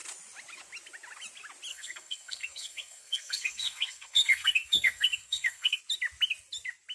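Stripe-throated bulbuls calling in rapid, short downward-sliding chirps, the territorial calling of a wild bird drawn to a caged decoy; louder from about four seconds in.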